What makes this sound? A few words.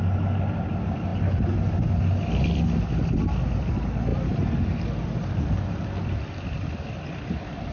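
car engine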